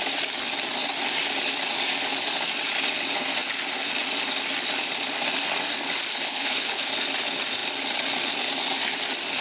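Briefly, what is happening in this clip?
Motorized coin counter running steadily with quarters rattling through it.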